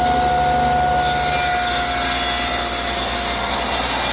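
Table saw running at full speed with a steady whine, then about a second in the blade starts cutting into a thick ash board, ripping a 12.5-degree bevel along its edge with a harsh, continuous cutting noise over the whine.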